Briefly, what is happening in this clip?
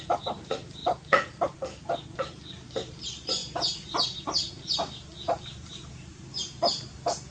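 Chickens clucking.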